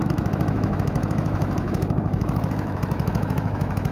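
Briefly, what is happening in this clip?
A walk-behind gas lawn mower's small single-cylinder engine running steadily, with a rapid, even firing pulse.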